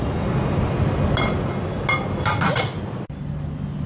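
Dishes clinking: about four light, sharp clinks in the middle, over a faint steady hiss.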